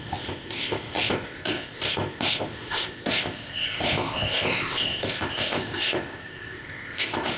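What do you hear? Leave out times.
Fingers rubbing and pressing a dry, crumbly powdered laddu mixture in a pan, working in melted ghee, with irregular light scrapes and taps against the pan.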